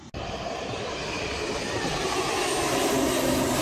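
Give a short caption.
Air Tractor AT-802F floatplane's turboprop engine and propeller in a low, close pass overhead.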